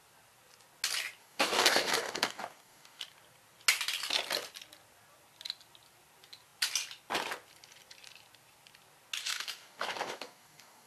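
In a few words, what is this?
toy cars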